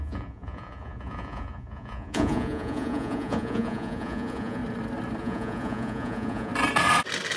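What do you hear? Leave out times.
A bandsaw cutting through quarter-inch-wall steel angle.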